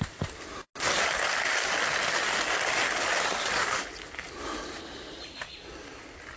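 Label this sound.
rustling leaves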